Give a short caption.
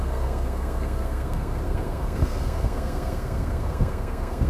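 Vehicle engine idling steadily, a continuous low rumble.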